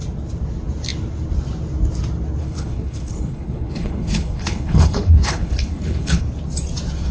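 Keys jangling and clicking at a door's lever lock as it is unlocked. Two dull knocks come about four and a half seconds in as the door is worked open, and a sharp click comes near the end.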